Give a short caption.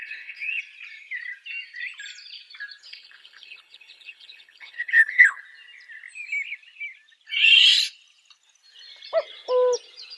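Birdsong: small birds chirping and trilling throughout.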